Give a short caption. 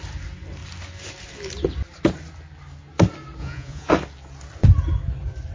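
Machete chopping a banana stem into chunks on the ground.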